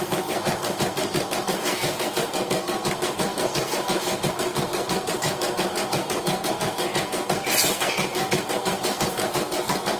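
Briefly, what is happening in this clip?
CNY E900 computerised embroidery machine stitching a design: a steady, fast, even needle clatter as the hoop shifts the fabric.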